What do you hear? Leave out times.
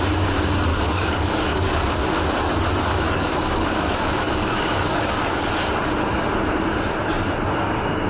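MTR Tsuen Wan line M-train running through a tunnel, heard from inside the car: a steady rush of wheel and running noise with a low hum.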